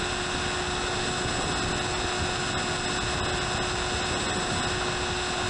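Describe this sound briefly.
Electric motor and propeller of an RMRC Penguin FPV model plane running at a steady cruise throttle, heard from the plane's onboard camera as a constant whine with several fixed pitches over a rush of wind.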